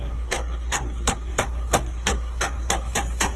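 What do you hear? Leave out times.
Hammer tapping metal counter flashing into the cut mortar joint of a brick chimney: a few blows.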